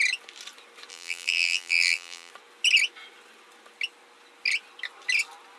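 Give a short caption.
Scissors snipping paper: about a dozen short, sharp snips at irregular spacing, some in quick runs of two or three.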